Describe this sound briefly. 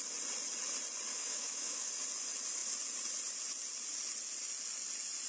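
Snake hissing.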